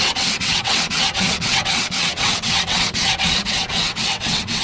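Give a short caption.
Hand sanding block with sandpaper rubbed back and forth over body filler on a truck cab panel, in quick, even rasping strokes.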